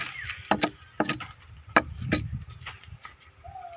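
Hatchet chopping into a large split hardwood log: a run of sharp, irregular chopping knocks, roughly two a second. A rooster starts crowing faintly in the background near the end.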